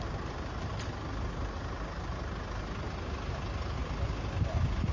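Motor vehicle engine idling with a steady low rumble, becoming louder and more uneven near the end.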